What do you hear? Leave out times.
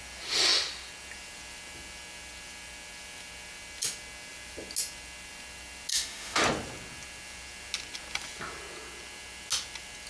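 Scattered sharp metallic clicks and taps of small steel tools and parts against a Rossi Model 69 revolver frame during hand disassembly.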